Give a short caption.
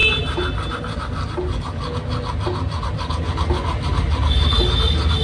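Toothbrush scrubbing a tongue coated in toothpaste foam, a wet rasping of quick back-and-forth strokes.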